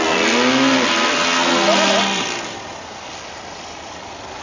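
Radio-controlled model biplane's engine running overhead, fading away about two and a half seconds in. Over it, several cows moo in long calls that overlap one another.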